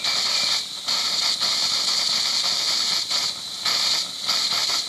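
Vaporising methanol pressure burner of a Saito model steam boiler hissing, cutting out briefly and coming back several times at uneven intervals: the burner is not yet burning steadily, still trying to ignite properly.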